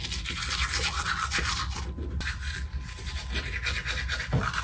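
Manual toothbrush scrubbing teeth: quick back-and-forth scratchy brushing strokes, with a short break about two seconds in.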